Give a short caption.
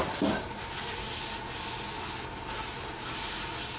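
Plastic mixing bowls and measuring pitchers being handled on a table.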